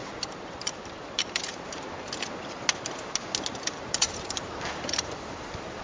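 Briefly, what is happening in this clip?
Metal tripod stand being folded up by hand, its legs and joints giving irregular sharp clicks and clinks over a steady outdoor hiss.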